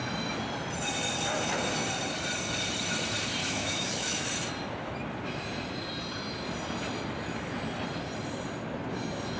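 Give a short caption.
Freight train of autorack and double-stack container cars rolling past: a steady rumble of steel wheels on rail with high-pitched wheel squeal coming and going.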